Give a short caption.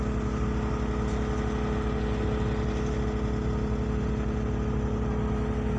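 Caterpillar wheeled excavator's diesel engine running at a steady speed as the machine digs and swings, a constant drone that never changes in level.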